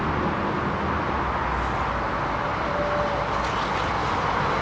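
Metro-North electric multiple-unit commuter train coming slowly into the station: a steady rumble of wheels and motors.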